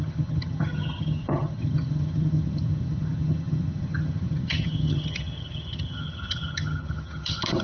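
Small screwdriver turning a small screw through a plastic wheel hub into a BO gear motor's shaft: scattered light clicks and scrapes, with a cluster of sharper clicks near the end, over a steady low hum.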